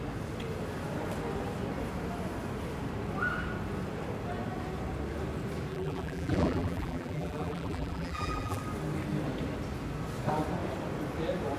Rue Roger Verlomme, Paris, France - AMB PARIS EVENING RUE ROGER VERLOMME MS SCHOEPS MATRICED
This is a recording of a small cobbled street in the 3th Paris district during evening. I used Schoeps MS microphones (CMC5 - MK4 - MK8).
Île-de-France, France métropolitaine, France, February 2022